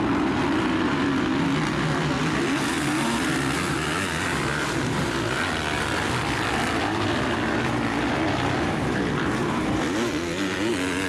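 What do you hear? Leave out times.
Several motocross bikes racing, their engines revving up and down as they accelerate.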